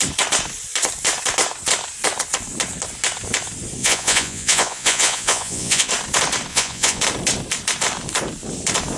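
A Comet firecracker string going off: a rapid, irregular run of sharp bangs, several a second, that doesn't let up.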